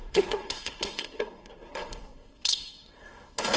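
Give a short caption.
Snap ring being worked out of a screw compressor's shaft seal bore with snap ring pliers.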